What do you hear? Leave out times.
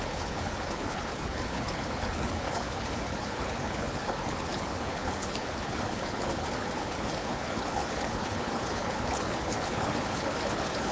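Steady rain: an even hiss with scattered fine drop ticks, growing slightly louder.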